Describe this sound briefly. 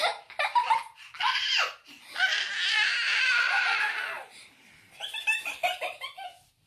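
A child laughing hard in quick repeated bursts.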